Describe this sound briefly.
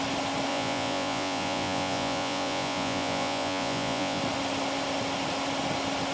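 Dell Dimension E521's BTX CPU cooling fan running at high speed, ramped up by the CPU being held at 100% load but not yet at its top speed. A steady rush of air with a steady hum over it.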